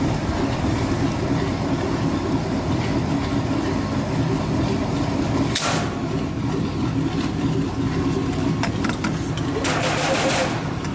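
Vehicle driving at road speed, heard from inside the cab: a steady low rumble of engine and tyres. A brief rush of noise comes about five and a half seconds in, and a longer one about nine and a half seconds in.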